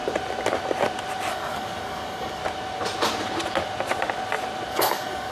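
Sharp plastic clicks and knocks as the hard drive compartment of a Panasonic Toughbook CF-51 is unlatched and the drive caddy is pulled out of the laptop. The loudest click comes just after the start, with more scattered through the middle and latter part, over a steady background hum.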